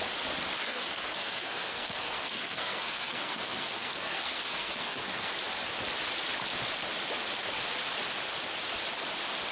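Shallow river riffle rushing steadily, with oar splashes as an inflatable pontoon boat is rowed upstream against the current.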